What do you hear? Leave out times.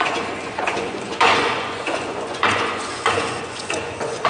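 Manual hydraulic drum stacker being pumped by its foot pedal to lift the load.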